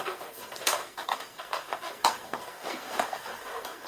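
Cardboard box being handled and opened by hand: a string of irregular scrapes, taps and rustles as the flaps and sides are worked.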